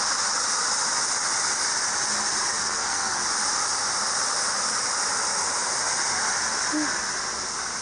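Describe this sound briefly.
Car tyres hissing through wet slush on a snowy road as cars pass. It is a steady wet hiss.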